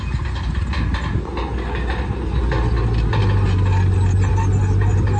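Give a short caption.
Komatsu D31PX crawler bulldozer working: its diesel engine running steadily while the steel tracks clank and click.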